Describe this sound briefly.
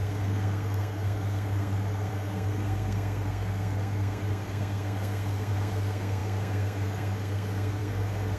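Steady low hum with a faint even hiss, like a kitchen fan or appliance running.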